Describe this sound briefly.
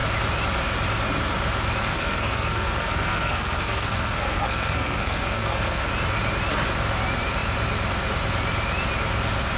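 Fire engines' engines running steadily at the fire scene, a constant low hum under an even noisy rush, with voices in the background.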